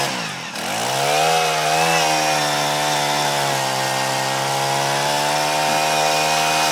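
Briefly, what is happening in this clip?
One-man gas-powered earth auger running under load as it bores a post hole in soil, its engine speed rising and sagging as it works.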